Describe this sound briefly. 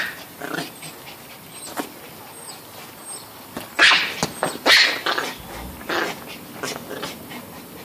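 A Pomeranian barking: about a dozen short, sharp barks at irregular intervals, some in quick runs of two or three.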